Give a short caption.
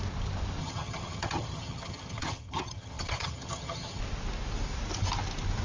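Hand snips cutting through the electrical wires of a window air conditioner's control board: a few sharp, separate clicks.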